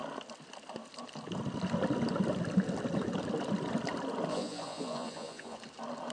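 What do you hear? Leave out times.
Underwater sound of a scuba diver breathing through a regulator.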